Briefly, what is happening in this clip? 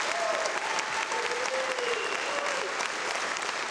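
Audience applauding.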